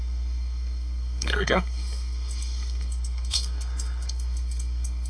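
Computer mouse and keyboard clicking: a string of light clicks with one sharp, louder click near the middle, over a steady low hum.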